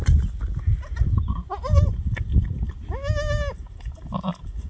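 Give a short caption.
Goats bleating: about five short, quavering bleats, with a low rumble underneath.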